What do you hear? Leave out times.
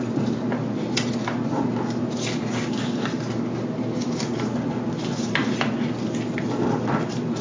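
Cardstock being folded by hand along its score lines and pressed flat against a scoring board: irregular light crackles and taps of stiff paper.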